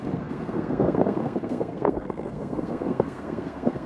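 Wind rushing over the microphone, with the Honda Super Cub 110's small single-cylinder engine running underneath as the bike rides along in traffic. The sound is a steady, fluttering rush with no clear engine note standing out.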